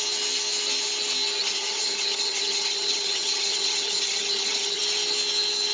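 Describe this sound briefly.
Bosch power saw cutting down a window sill.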